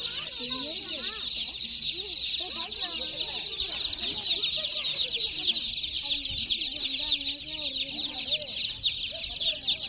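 A crowd of baby chicks peeping without a break, many short high chirps overlapping into a dense chorus.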